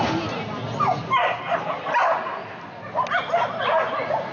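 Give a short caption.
A dog barking and yipping in short, high calls several times in a large echoing hall, over background voices.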